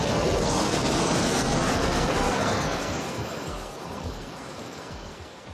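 Ocean surf: a steady wash of noise that swells about half a second in, then fades out toward the end.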